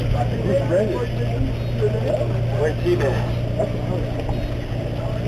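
Steady low drone of a sportfishing boat's engine running, one even tone throughout, with people talking over it.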